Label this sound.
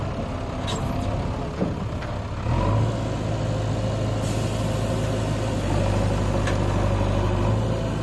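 backhoe loader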